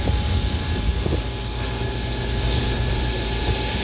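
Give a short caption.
Mercury 150 EFI outboard motor running steadily at speed under the load of towing a tube, with wind buffeting the microphone and the wake's water rushing.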